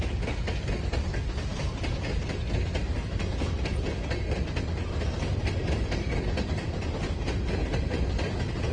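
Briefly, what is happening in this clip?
Freight train cars rolling steadily past on the rails, with continuous wheel-on-rail noise that is heaviest in the low end.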